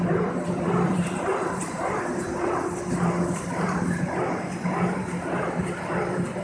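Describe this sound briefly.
Corrugated-board production line and stacker conveyor running: a continuous loud machine drone with a steady low hum under a busy mechanical rumble.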